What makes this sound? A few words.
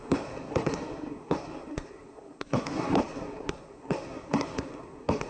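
fireworks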